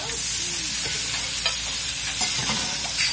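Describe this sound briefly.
Egg masala frying on a hot flat iron griddle (tawa), sizzling steadily while a slotted metal spatula stirs it and scrapes and taps on the metal in scattered clicks.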